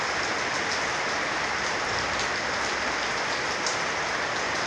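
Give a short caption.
Heavy rain pouring on a corrugated metal roof, an even dense hiss with scattered drop ticks.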